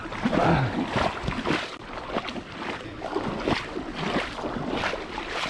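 River water splashing and sloshing at the bank in irregular bursts, with short knocks.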